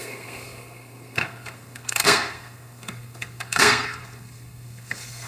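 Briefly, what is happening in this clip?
Handling noise.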